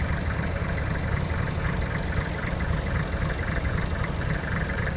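Off-road vehicle's engine idling steadily, with a fast, even ticking clatter over a low rumble.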